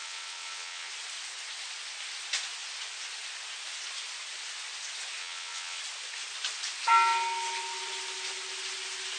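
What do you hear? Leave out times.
Steady rain with scattered drips.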